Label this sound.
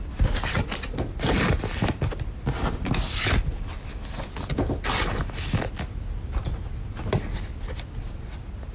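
card pack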